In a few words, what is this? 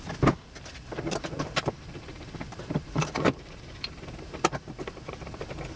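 bearing puller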